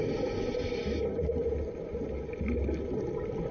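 Underwater sound of a scuba diver's regulator heard through a camera housing: a hiss of inhaled air that stops about a second in, then low, muffled bubbling and rumbling.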